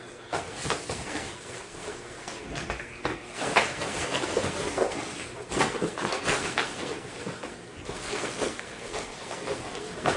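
Scattered rustling and light knocks of objects being handled and moved on a desk, with a couple of sharper clicks about three and a half and five and a half seconds in.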